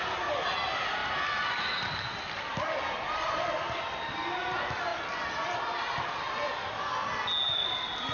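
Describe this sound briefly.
Volleyball gym crowd noise: scattered voices of players and spectators calling and chattering, with a ball bouncing on the hardwood court.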